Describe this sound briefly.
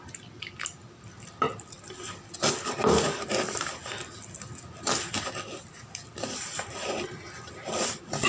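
Hands kneading wet maida dough in a plastic bowl: irregular soft wet squishes and taps, with a few louder knocks against the bowl.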